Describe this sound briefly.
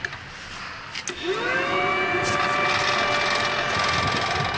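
A Predator generator's engine dies away after being shut off.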